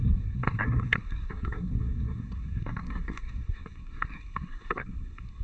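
Scott Spark 10 mountain bike rolling fast over a dirt trail: a steady low rumble of tyres and wind buffeting the camera microphone, with irregular sharp clicks and short rattles from the bike's chain and frame as it runs over bumps.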